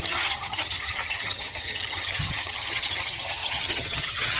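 Water running steadily from a hose and splashing onto wet stone and into a metal basin, with a single dull thump about halfway through.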